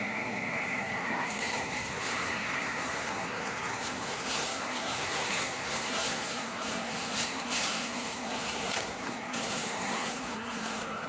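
Tokaido Shinkansen train running at speed, heard inside a passenger car: a steady rumble with a low hum, and a scatter of short sharp clicks, one louder click about eight and a half seconds in.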